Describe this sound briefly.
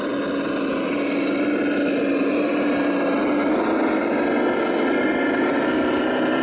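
Radio-controlled scale Land Rover Defender crawler driving, its engine sound a steady drone.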